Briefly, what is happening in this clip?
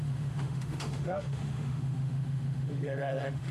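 Jeep engine idling steadily in park.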